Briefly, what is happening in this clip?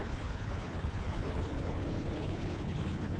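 Loud, steady rushing wind of a tornado, with a deep low rumble beneath it.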